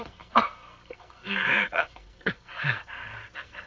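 A man's strained gasps and grunts during a scuffle, several short breathy bursts with a few sharp knocks between them.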